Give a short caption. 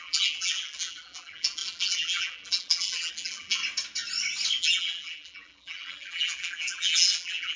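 Pet budgerigars chirping and chattering in a busy, continuous stream of short calls.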